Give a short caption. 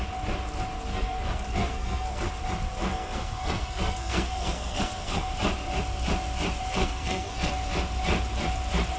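Steam locomotive C58 239 working hard up a steep grade, its exhaust beating in a steady rhythm of chuffs over a low rumble.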